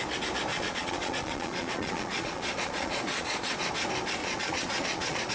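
Steel scraper blade scraping the slimy lime-and-oil residue off a wooden rifle stock in quick, short, faint strokes, the lime having drawn out the grease the wood had soaked up. The scraping stops near the end.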